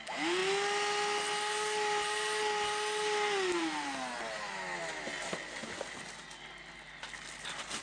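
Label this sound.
vacuum cleaner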